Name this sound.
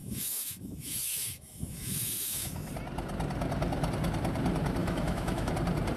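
steam engine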